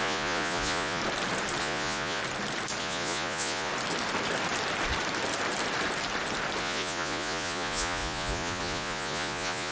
Raining outside, under a porch roof.
nature, outside